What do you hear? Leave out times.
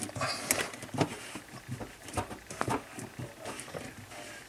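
Hands tightening plastic slip nuts on a PVC sink drain trap: scattered clicks and scrapes.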